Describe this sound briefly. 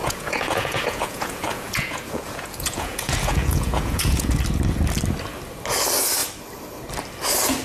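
A man slurping and chewing Chapagetti black-bean instant noodles close to the microphone.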